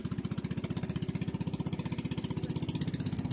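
Small engine of a motorised outrigger boat running at a steady speed underway, with a rapid, even pulsing beat.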